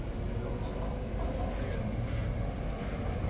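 Cabin running noise of a Shenzhen Metro Bombardier MOVIA 456 train: a steady low rumble of wheels and running gear that slowly grows louder. Short high hissing pulses repeat about twice a second over it.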